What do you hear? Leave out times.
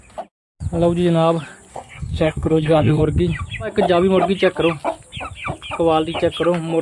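Aseel chicken clucking over and over, a hen held in the hands.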